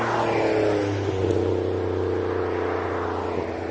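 A 1998 Chevrolet Lumina LTZ with Cherry Bomb glasspack mufflers driving past. Its V6 engine and exhaust note swell as it approaches, drop in pitch as it goes by about a second in, then fade away.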